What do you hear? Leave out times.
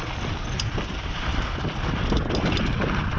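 Mountain bike riding fast down a dirt trail: tyres crunching over dirt and rocks, with frequent knocks and rattles as the bike hits bumps and heavy wind buffeting the microphone.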